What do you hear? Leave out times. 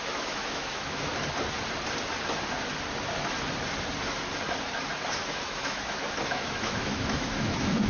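Steady rain falling, an even hiss with scattered drop patter.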